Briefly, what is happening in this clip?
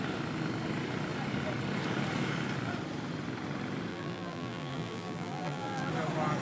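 Road traffic and crowd noise: motorcycle and vehicle engines running among people's voices.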